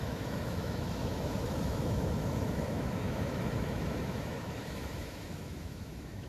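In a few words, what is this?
ocean waves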